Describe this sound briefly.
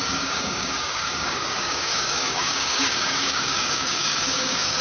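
Kitchen faucet running water into a metal saucepan in the sink.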